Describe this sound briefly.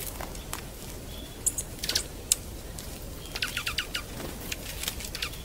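Small birds at a hanging seed feeder: scattered faint chirps and sharp ticking clicks.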